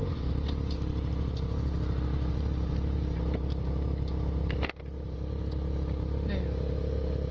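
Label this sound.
motorcycle engine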